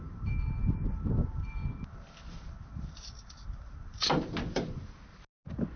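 Rubber transmission cooler hose being handled and measured, then cut with heavy-gauge wire cutters: a cluster of sharp snaps about four seconds in.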